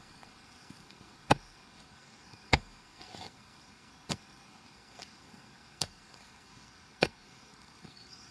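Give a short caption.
Long-handled hoe chopping into a bank of dry earth.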